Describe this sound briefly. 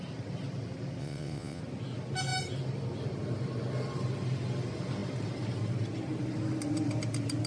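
A motor vehicle engine drones steadily.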